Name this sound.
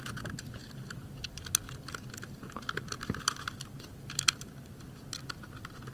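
screwdriver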